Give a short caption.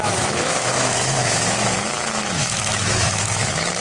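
Several demolition derby cars' engines revving hard over and over, their pitch rising and falling as the cars accelerate and ram each other.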